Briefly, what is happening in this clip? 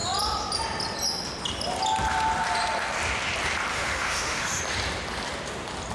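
Basketball game sounds in a large sports hall: sneakers squeaking in short chirps on the hardwood court, the ball bouncing, and players' voices calling out.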